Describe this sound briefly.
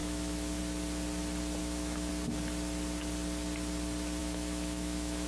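Steady electrical mains hum over a hiss of static.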